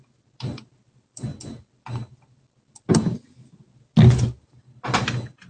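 Irregular clicks and knocks, roughly one a second, the loudest a little after three and a half seconds in.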